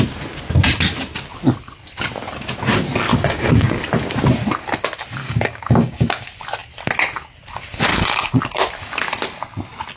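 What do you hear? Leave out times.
A dog crunching and chewing a duck-foot treat.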